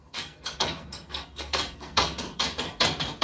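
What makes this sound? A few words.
hydraulic press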